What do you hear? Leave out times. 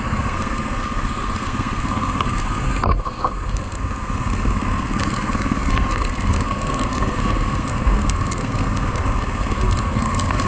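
Motorcycle engine running steadily under load while the bike climbs a hill, with a low rumble and scattered small ticks.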